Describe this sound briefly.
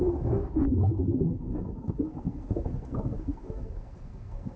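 Muffled underwater noise picked up by a camera in a waterproof housing: a loud, low rumbling wash of water movement with a few faint clicks.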